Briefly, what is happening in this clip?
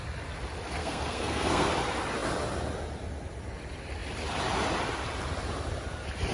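Small waves breaking and washing up onto a sandy beach.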